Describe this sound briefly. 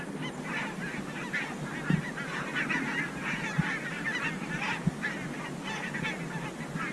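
A flock of wild geese calling in flight, a continuous chorus of many overlapping honks, fairly faint. The birds have just been flushed from their overnight roost.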